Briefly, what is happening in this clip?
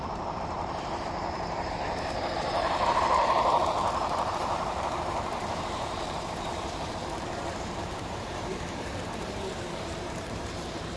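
HO scale model train running on the layout.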